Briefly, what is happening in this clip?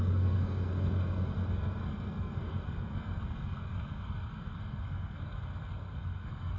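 Road traffic.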